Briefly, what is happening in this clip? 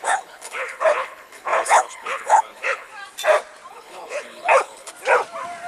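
A dog barking over and over in short, sharp barks while running an agility course.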